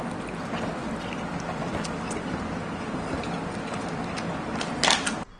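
A person chewing a large mouthful of burger close to the microphone: small wet mouth clicks and smacks over a steady background hiss, with a louder cluster of smacks near the end before the sound cuts off suddenly.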